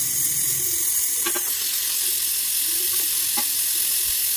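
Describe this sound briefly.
Gas welding torch flame hissing steadily as filler rod is melted into an aluminum motorcycle engine case, with scattered small crackles.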